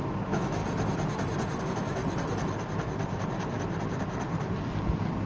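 Colored pencil scratching steadily on drawing-pad paper in light, circular colouring strokes. A steady low hum of an electric fan runs underneath.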